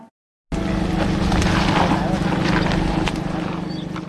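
A motor running steadily with a low hum. It starts abruptly under a second in and fades away near the end, with faint voices underneath.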